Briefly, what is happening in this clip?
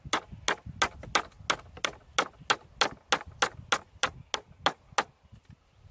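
Hammer striking a wooden plank frame.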